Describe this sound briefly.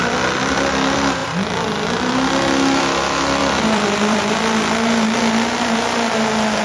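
Diesel pickup engine under full load pulling a weight-transfer sled.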